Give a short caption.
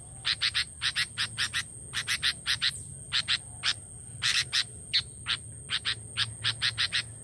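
Songbird chirping.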